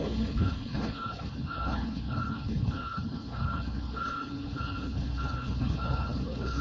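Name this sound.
backup alarm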